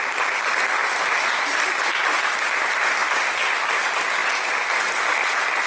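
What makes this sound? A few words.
audience applause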